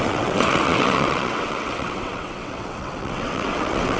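Waves breaking and washing up a shingle beach. The surf swells about half a second in, eases off, and builds again near the end.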